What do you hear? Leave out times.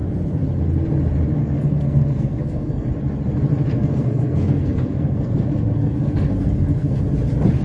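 ZiU-682 trolleybus under way, heard on board: a steady low rumble from the running gear and road.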